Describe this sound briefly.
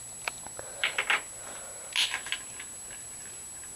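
Short sputtering mouth and throat noises from someone holding a mouthful of dry ground cinnamon.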